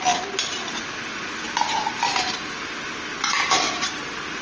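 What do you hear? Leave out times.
A metal spoon scraping and clinking against a tin can and an enamelled casserole pot while thick condensed mushroom soup is scooped out.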